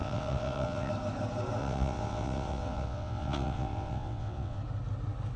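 Cadillac Eldorado's V8 engine running at low speed with a steady low rumble as the car rolls slowly along, with a single short click about three seconds in.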